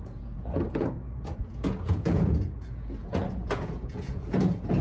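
Metal hand tools being handled on a workbench: a run of about ten irregular knocks and clacks, the loudest near the middle, over a low steady hum.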